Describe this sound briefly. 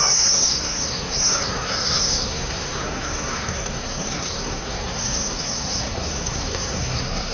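Stock nature-sound recording of songbirds chirping continuously in quick, high, repeated notes.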